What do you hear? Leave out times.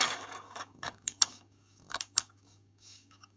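Small plastic toy slot machine being played: three rattling, clicking runs as its reels are set spinning, with single sharp clicks in between as its small stop buttons are pressed.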